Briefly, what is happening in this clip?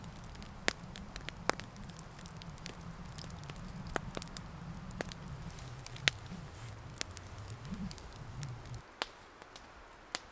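Wood campfire crackling, with sharp pops scattered irregularly throughout.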